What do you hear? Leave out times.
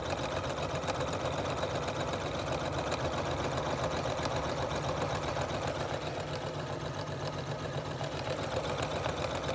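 Janome Memory Craft 9850 embroidery machine stitching out an embroidered letter with rapid, even needle strokes.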